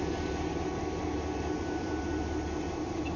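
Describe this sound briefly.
Illinois Central 8733 diesel-electric locomotive's engine running with a steady low rumble.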